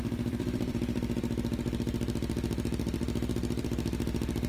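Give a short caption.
Kawasaki Ninja 300 parallel-twin engine, fitted with an eBay slip-on exhaust with Yoshimura branding.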